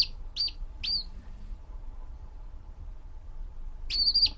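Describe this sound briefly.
A baby chick peeping: runs of short, high, downward-sliding peeps, about five runs with pauses between them.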